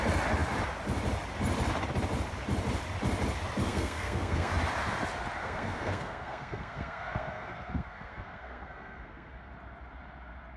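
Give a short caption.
A First Great Western InterCity 125 High Speed Train passing at speed: a deep rumble builds as it comes by.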